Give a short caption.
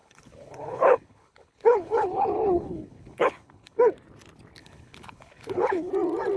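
Dogs barking during rough play.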